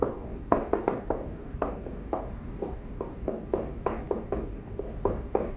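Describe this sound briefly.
Stylus tapping and scratching on a pen tablet during handwriting.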